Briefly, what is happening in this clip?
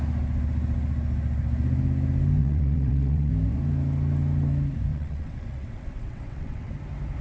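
Chevy 350 small-block V8 pulling the pickup under throttle, heard from inside the cab.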